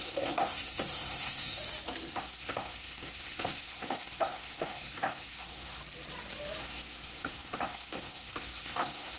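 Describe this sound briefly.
Garlic sizzling in melted margarine in a stainless steel saucepan: a steady hiss. Frequent clicks and knocks come from the spatula stirring against the pan.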